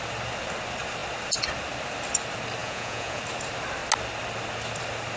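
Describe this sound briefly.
Computer mouse button clicking.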